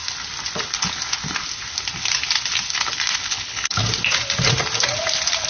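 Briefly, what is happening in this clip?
Egg-and-glass-noodle (japchae) patties frying in oil in a nonstick pan.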